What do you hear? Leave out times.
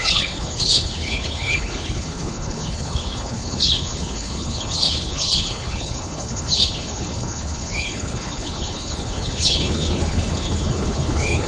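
Birds chirping: many short, high chirps throughout.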